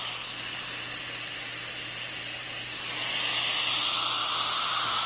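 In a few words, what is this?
hiss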